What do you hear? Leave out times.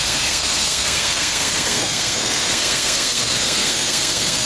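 High-pressure washer jet spraying water onto a car's bonnet, rinsing off the wax shampoo after the hand wash: a steady, loud hiss of the jet and the water striking the paint.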